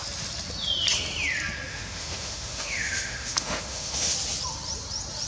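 Birds calling: two clear whistles that slide down in pitch, about a half and two and a half seconds in, a few short lower notes later, and a fast run of high chirps through the second half, over a few light clicks.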